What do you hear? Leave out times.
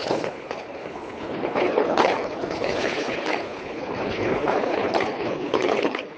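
Fireworks going off nonstop: many sharp bangs from aerial shells and firecrackers overlap with continuous crackling.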